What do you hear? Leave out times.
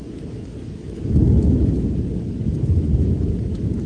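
Rolling thunder over steady rain. Several low rumbles rise above the rain's hiss.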